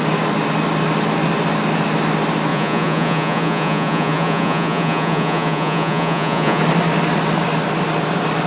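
Steady mechanical hum of a running motor or fan: an even low drone with a whir over it that does not change.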